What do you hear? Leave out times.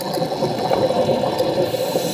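Scuba diver's breathing through a regulator underwater: a rushing, bubbling exhaust of air.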